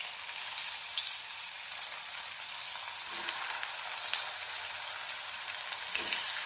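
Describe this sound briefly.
Medu vadas deep-frying in hot oil in a kadhai: a steady sizzling hiss that starts suddenly as the batch goes into the oil, with scattered pops and clicks.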